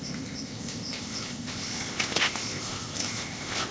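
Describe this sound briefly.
Deployed car side-airbag fabric being handled and rustled, with scattered small clicks.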